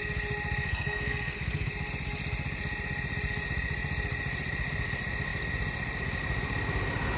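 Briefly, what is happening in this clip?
Insects chirping in a steady, high, pulsing drone.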